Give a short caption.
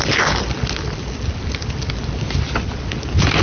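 Glossy slime being squished, stretched and folded by hand, giving wet crackling and clicking. It comes in three spells.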